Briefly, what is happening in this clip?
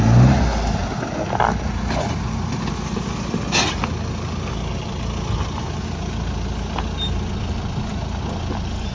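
SUV engine running steadily at low revs.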